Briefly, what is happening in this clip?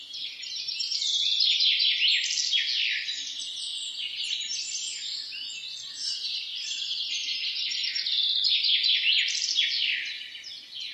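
Onions frying in hot oil in a steel pot.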